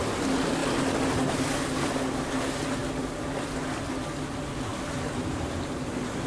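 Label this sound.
ocean surf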